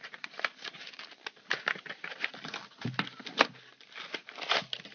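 Yu-Gi-Oh! trading cards and their plastic pack wrapping being handled: a quick, uneven run of light flicks, taps and crinkles.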